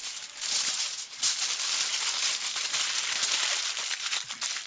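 A dog tearing the stuffing out of a plush toy doll, a continuous uneven rustling of ripped fabric and filling.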